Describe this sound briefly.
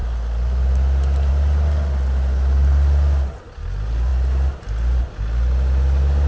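Off-road 4x4's engine revving up and easing off again and again while crawling over rough ground, with a heavy low rumble that keeps breaking off and coming back.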